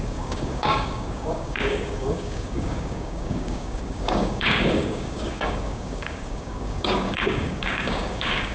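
Snooker shot: the cue tip strikes the cue ball with a sharp click about five seconds in, and a louder, ringing ball-on-ball click follows about two seconds later.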